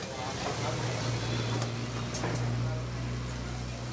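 A steady low motor hum that sets in about a second in, under kitchen noise with a few sharp metallic clicks and indistinct background voices.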